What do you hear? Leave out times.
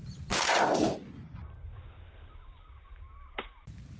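Four shotgun shots.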